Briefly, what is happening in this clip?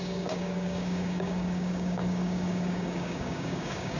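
Vertical plastic injection molding machine working through a molding cycle with its mold clamped shut.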